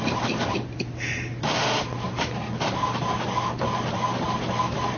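Printer printing, its print head shuttling back and forth with a steady whir and rapid clicks, with a short pause about a second in.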